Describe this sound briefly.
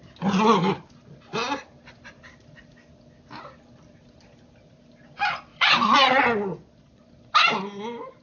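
Shiba Inu puppy barking and yipping in a run of about a dozen separate outbursts, some short and some drawn out, with pauses between them.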